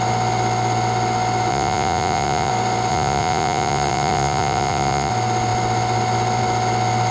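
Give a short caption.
Multirotor drone's electric motors and propellers running, a steady buzzing whine at an even pitch.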